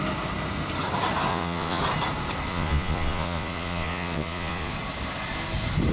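Steady low rumble with scattered metal clanks and rattles as a wheeled cold-paint line-striping machine is lowered off a truck bed onto the road, with one sharp click about four seconds in. The rumble grows louder near the end as the machine reaches the road.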